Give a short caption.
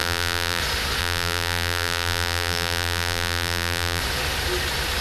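Heavy construction machinery running with a low, steady drone.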